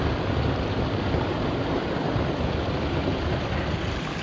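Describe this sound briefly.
Small waterfall spilling over mossy rock and splashing onto the stones below.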